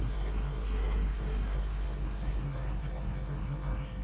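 Steady low electrical hum with a hiss over it, unchanging.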